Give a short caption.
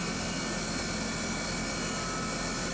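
LG system air conditioner outdoor unit (LRP-N2908M2) running with its compressors and fan on: a loud, steady mechanical hum and whir.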